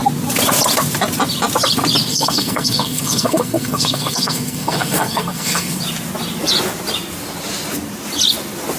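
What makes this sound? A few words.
chicken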